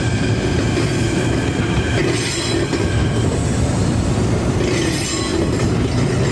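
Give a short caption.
A diesel locomotive hauling passenger coaches and an electric commuter train passing close by: a steady heavy rumble of engine and wheels on the rails.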